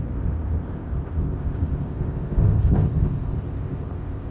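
Car driving in traffic, heard from inside the cabin: a steady low rumble of engine and road noise, swelling louder for about a second midway through.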